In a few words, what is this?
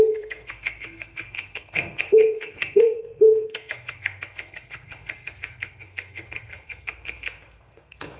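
coucal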